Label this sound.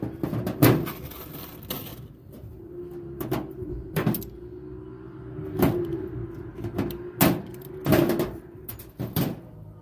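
power tool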